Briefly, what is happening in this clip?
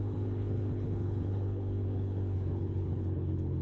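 2006 Ducati Monster 620's air-cooled L-twin engine running steadily under way.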